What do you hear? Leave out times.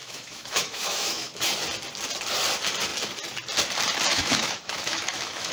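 Printed paper sandwich wrapper crinkling and rustling as it is pulled open by hand to unwrap a sub sandwich, a continuous run of dense crackles.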